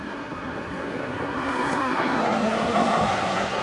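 A passing vehicle, its noise swelling to a peak about two and a half seconds in and then easing off.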